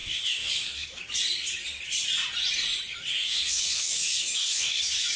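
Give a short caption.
Hagoromo budgerigars, a Japanese frizzle-feathered budgie variety, chattering and warbling almost without a break, with only short pauses.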